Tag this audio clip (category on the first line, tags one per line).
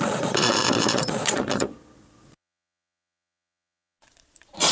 Sound effects > Other
Olympus
Test
VP-20